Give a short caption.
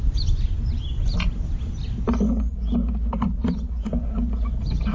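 A Carolina wren pecking at sunflower seeds on a mesh platform feeder.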